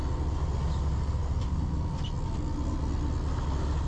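Steady low drone of a fishing boat's engine under way, with a hiss of wind and water.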